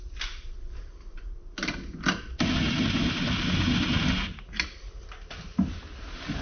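A handheld power tool's motor runs steadily for about two seconds, spinning a shank-style lug nut onto a rear wheel stud. A few light metal clicks from lug nuts and washers being handled come before it.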